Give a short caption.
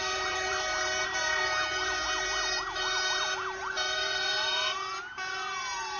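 Several fire engine sirens sounding at once as a column of fire trucks drives past, mixing slow rising-and-falling wails with fast yelping warbles over a steady low tone.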